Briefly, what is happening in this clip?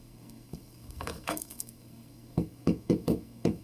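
A small hammer tapping on a chain jig held in a bench vise, closing the tiny pins of a 1:12 scale metal model chain.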